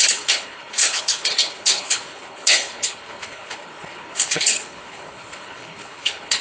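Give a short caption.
Steel ring spanner clinking against a nut and the cast-iron sewing machine stand as a bolt is worked tight. The clinks come as sharp metallic clicks in irregular clusters with pauses between them.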